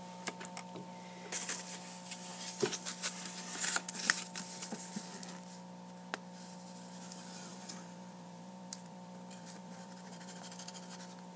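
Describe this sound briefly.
Sheets of origami paper being handled, folded and pressed down by hand.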